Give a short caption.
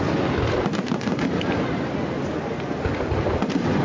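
Aerial firework shells bursting in quick succession: a dense run of sharp bangs over a continuous rumble.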